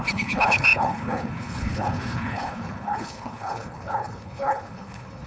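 Dogs barking over and over, about two short barks a second, with a quick run of high-pitched chirps in the first second.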